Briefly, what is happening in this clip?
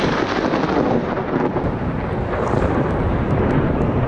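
Thunderstorm: wind buffeting the microphone, with low rumbling thunder.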